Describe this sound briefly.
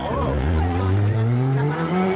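Rally car engine pulling hard as the car accelerates away, its pitch climbing steadily.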